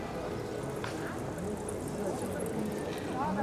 Sternplatz Buchhandlung, Bayreuth, Deutschland - Sternplatz Buchhandlung
central "sternplatz" near bookstore
Regierungsbezirk Oberfranken, Bayern, Deutschland, 29 May 2013, 14:09